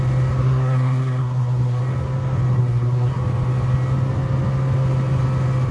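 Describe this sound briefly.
Snowmobile engine running steadily at speed, heard from on board. Its pitch dips and recovers a few times.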